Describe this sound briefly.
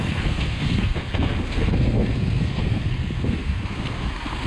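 Mountain bike riding down a leaf-covered dirt trail: wind buffeting the camera microphone over the uneven rumble of the tyres on the ground and the rattle of the bike.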